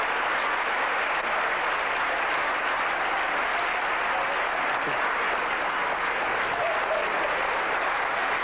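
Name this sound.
audience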